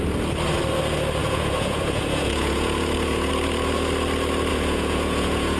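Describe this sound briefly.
Go-kart engine running on track, heard from on board, its pitch rising and falling again and again as the kart speeds up and slows through the corners.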